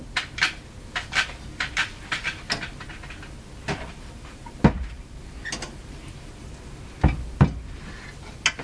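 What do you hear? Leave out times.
Scattered knocks and clicks of handling.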